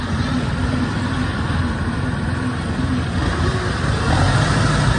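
Engine of a tracked rice-hauling carrier running steadily as it drives loaded with sacks of rice, a continuous low hum that grows a little louder about four seconds in.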